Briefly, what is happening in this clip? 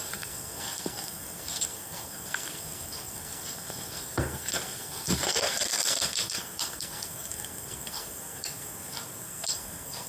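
Handling noises from a small elephant figurine moved by a gloved hand on a paper-covered counter.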